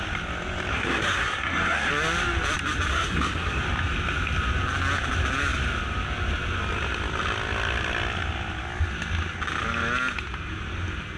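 Dirt bike engine running under way, its pitch rising and falling as the throttle is worked, with wind rumbling on the microphone.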